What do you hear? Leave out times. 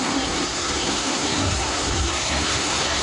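Postwar Lionel O-gauge tinplate trains running on three-rail track: a steady hiss with the rumble of wheels and motors.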